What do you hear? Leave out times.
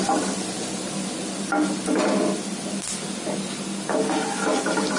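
Mustard and cumin seeds sizzling in hot oil in a kadai, crackling with a few sharp pops as they splutter. A wooden spatula stirs them through the pan.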